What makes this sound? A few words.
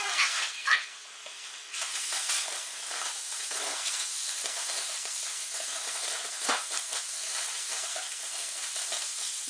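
welding arc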